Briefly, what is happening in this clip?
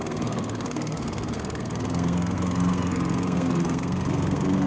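Walk-behind gas lawn mower's small engine running steadily while being pushed through grass.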